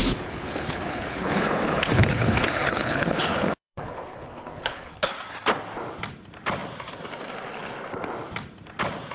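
Skateboard wheels rolling over rough asphalt with a steady grinding rush. After a brief cut there is a series of sharp wooden clacks and knocks from the board, the pops, tail slaps and landings of skating.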